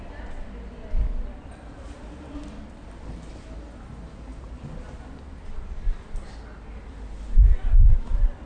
Calle Francisco Tomás y Valiente, Madrid, España - Main entrance of the faculty of Philosophy
It was recorded at the main entrance of the faculty of Philosophy. It can be heard people coming through the main doors, talking while they walk inside outside the faculty.
Recorded with a Zoom H4n.